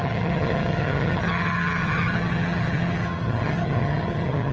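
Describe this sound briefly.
Kubota combine harvester's diesel engine running hard while it tries to tow a tractor stuck in mud.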